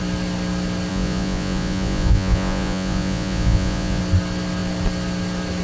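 Steady electrical hum on the audio line: one buzzy tone with a ladder of fainter higher tones, unchanging throughout.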